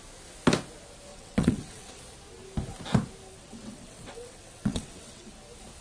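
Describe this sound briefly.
Nike Shox NZ sneakers stepping and tapping on a wooden parquet floor: about seven short, irregular knocks of the soles as the feet shift position.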